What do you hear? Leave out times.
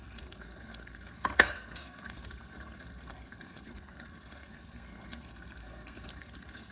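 Thick vegetable and goat stew simmering in a pot with a steady faint bubbling.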